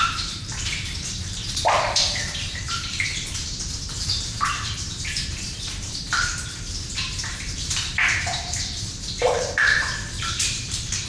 Palysiu pond, Lithuania, in the well
some well at the pond. small omni mics inside
Utenos apskritis, Lietuva, 26 April 2020